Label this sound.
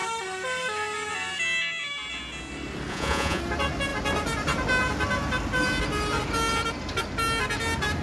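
bus horn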